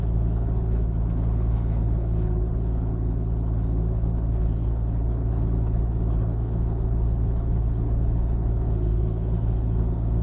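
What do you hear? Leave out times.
Kubota KX040 mini excavator's diesel engine running steadily at working speed, powering a hydraulic Brush Hound FX-26 brush mulcher head that is chewing off tree suckers.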